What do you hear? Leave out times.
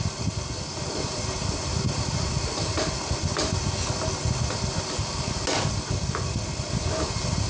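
Kitchen knife chopping carrots on a plastic cutting board: about ten sharp, irregularly spaced knocks of the blade hitting the board, over a steady low background noise.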